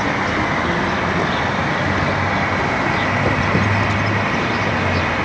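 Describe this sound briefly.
Steady rushing outdoor background noise.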